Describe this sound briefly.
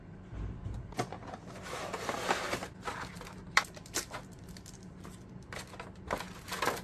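Product packaging handled by hand: a cardboard box opened, a plastic parts bag crinkling and paper wrapping torn off, with scattered sharp clicks and knocks over a steady low hum.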